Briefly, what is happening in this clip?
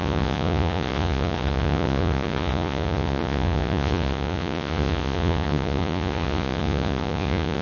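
Boat engines running through rough inlet water, with the rush of waves and wind buffeting the microphone.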